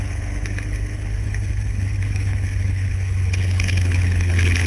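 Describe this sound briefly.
Formula Renault single-seater's engine heard from the cockpit.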